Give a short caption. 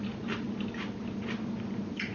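Close-miked chewing and mouth sounds of a person eating, a run of small irregular wet clicks and smacks, over a steady low hum.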